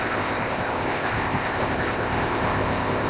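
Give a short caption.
Loud wind rush over the onboard camera of an electric RC model plane in flight.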